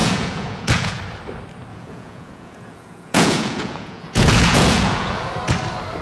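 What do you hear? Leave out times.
Fireworks display.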